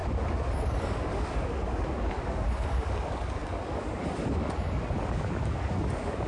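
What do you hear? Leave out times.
Road traffic rumbling steadily beneath an elevated expressway, with wind gusting on the microphone.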